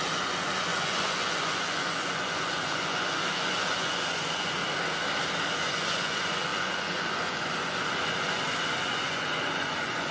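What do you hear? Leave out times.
Heavy demolition excavator running steadily, its diesel engine and hydraulics a constant drone with an unchanging whine and no distinct crunches or impacts.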